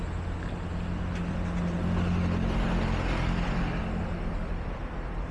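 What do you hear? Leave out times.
Road traffic on a wide city street: a steady rumble of cars driving past, swelling as vehicles pass.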